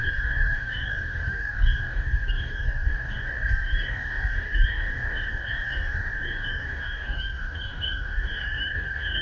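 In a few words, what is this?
frog chorus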